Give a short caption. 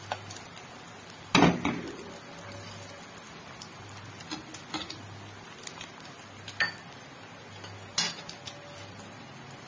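Beaten egg frying in hot oil in a non-stick pan, a faint steady sizzle, with a few sharp knocks and clicks of a spatula against the pan.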